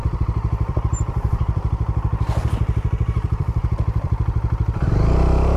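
Bajaj Dominar 400's single-cylinder engine idling with a steady, quick pulse, then revved up and louder about five seconds in, easing off again near the end.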